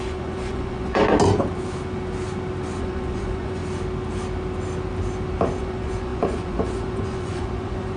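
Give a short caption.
A cloth rubbing over a knife's wooden handle in faint strokes, over a steady low hum.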